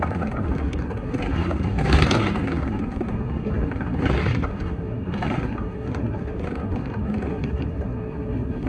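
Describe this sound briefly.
Pickup truck driving at road speed, heard from inside the cab: a steady rumble of engine and tyres with a low hum.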